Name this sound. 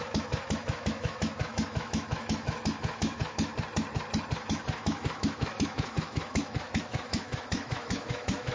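stationary engine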